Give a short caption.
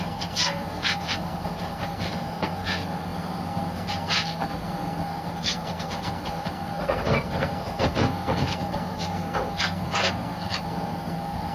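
Scattered clicks, knocks and rustling from hands-on work around a car body on hoists.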